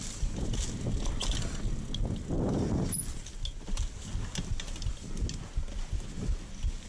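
Mountain bike rolling along a dirt trail: a steady tyre rumble, with the chain and frame rattling and clicking over bumps.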